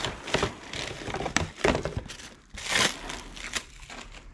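Clear plastic packing bag crinkling and rustling as black plastic motorcycle body panels are pulled out of it. It comes in irregular bursts and is loudest about one and two and a half seconds in.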